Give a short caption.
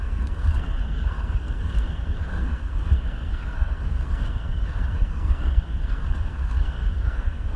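Inline skate wheels rolling over asphalt.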